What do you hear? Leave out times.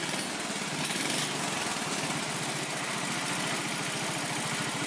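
Small engine of a vintage Sears garden tractor running, just started after a carburetor repair: a new needle seat now keeps the float needle from sticking open and flooding fuel.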